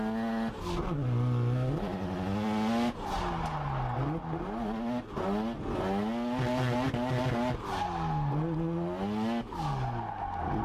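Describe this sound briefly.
Turbocharged 13B rotary engine of a Mazda RX-7 FC3S, heard from inside the cabin while drifting: the revs rise and fall over and over as the driver works the throttle, with tyres squealing.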